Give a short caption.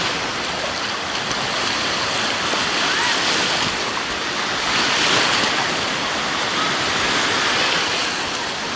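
Sea surf: waves breaking and washing in over the shallows in a steady rushing noise that never pauses, from a rough sea.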